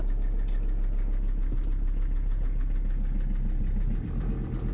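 Van engine running, heard from inside the cab as a steady low drone while the van is driven off; the level dips slightly about four seconds in.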